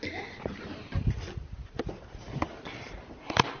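Handling noise of a carpet being pulled up: scattered knocks, low thumps and rustles, with one sharp click near the end as the loudest sound.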